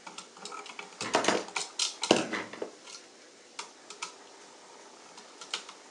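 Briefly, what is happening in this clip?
Small clicks and rattles of a plastic duplex electrical outlet and its copper wires being handled and fitted at the terminal screws.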